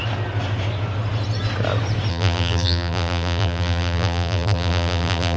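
Approaching diesel passenger train rumbling steadily as it nears, growing slowly louder, with a few bird chirps over it.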